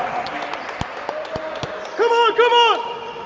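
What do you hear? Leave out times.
Basketball game sounds in a gym.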